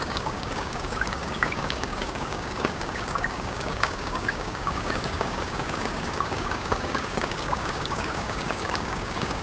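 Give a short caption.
Steady rain falling on a lake: a dense patter of individual drops over an even hiss.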